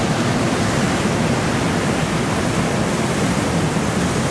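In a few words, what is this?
ocean waves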